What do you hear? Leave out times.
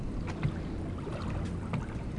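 Small waves lapping and ticking against the hull of a fishing boat over a steady low hum.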